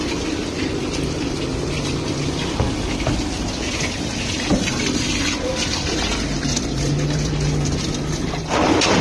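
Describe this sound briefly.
Water spraying from a garden hose nozzle onto plywood formwork and reinforcing mesh, wetting it before the concrete pour: a faint, steady hiss.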